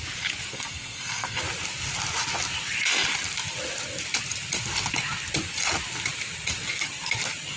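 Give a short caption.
Hands working loose soil in a woven sack and a machete-like knife cutting ginger stalks and roots: scattered rustles, scrapes and clicks.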